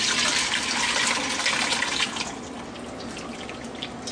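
Braising liquid poured from a pan through a mesh strainer into a stainless steel bowl, splashing steadily, then dying down about two seconds in to faint drips and ticks as it drains.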